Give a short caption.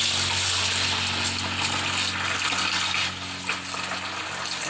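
Racked banana wine poured in a steady stream from a plastic container into a plastic bucket, splashing and frothing as it lands. The pouring aerates the wine to help it clear.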